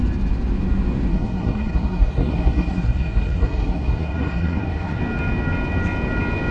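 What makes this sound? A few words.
freight train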